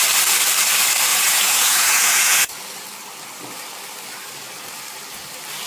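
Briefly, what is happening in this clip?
Raw chicken pieces sizzling loudly in hot oil with browned onions and curry powder in a nonstick frying pan.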